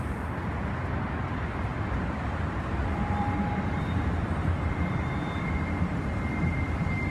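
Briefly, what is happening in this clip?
Steady city street rumble of traffic, with a CAF Urbos 100 tram running off along the street track.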